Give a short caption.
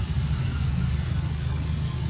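Steady outdoor ambience: a constant low rumble under a steady high-pitched insect drone.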